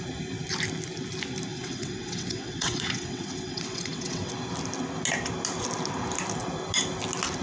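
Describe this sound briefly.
A fork stirring and mashing guacamole in a baking dish: soft wet squishing.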